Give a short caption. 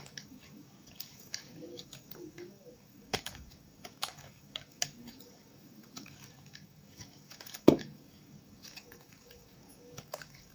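Bare snap-off knife blade shaving thin curls off a bar of Palmolive olive soap, an irregular run of crisp clicks and scrapes as each curl comes away, with a few louder cracks.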